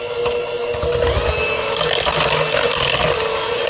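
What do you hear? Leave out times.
Electric hand mixer running at a steady pitch, its beaters clicking and rattling against the bowl as they churn thick cookie batter.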